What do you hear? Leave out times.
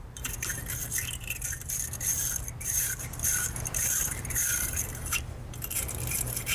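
Wire brush of a battery post and clamp cleaner scraping inside a car battery's positive terminal clamp in quick, irregular back-and-forth strokes, scrubbing corrosion off the clamp's inner surface. A steady low hum runs underneath.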